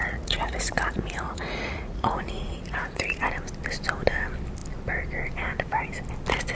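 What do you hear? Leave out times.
Close-miked ASMR eating sounds of a person biting into a McDonald's Quarter Pounder burger and chewing it.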